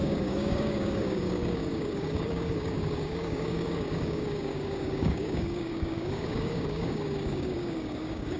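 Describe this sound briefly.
Drivetrain of a 1:10 RC car heard from an onboard camera as it drives over grass: a motor note that rises and falls with the throttle over a steady rush of tyre and chassis noise.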